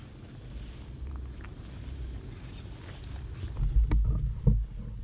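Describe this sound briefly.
Steady high-pitched drone of summer insects.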